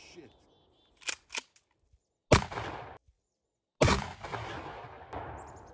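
Mossberg Shockwave pump-action shotgun fired twice, the shots about a second and a half apart, the second with a long fading tail. A few sharp clicks come just before the first shot.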